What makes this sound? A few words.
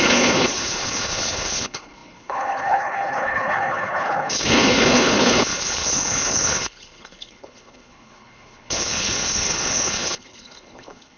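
faucet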